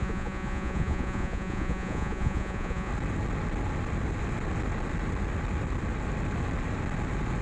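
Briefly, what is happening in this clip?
Light aircraft in flight: steady engine drone mixed with rushing wind on a camera mounted outside the airframe.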